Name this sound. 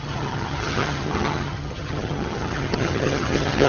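ocean waves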